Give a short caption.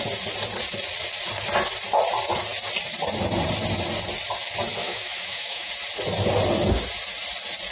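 Grated onion frying in melted butter and olive oil in a skillet, a steady sizzle.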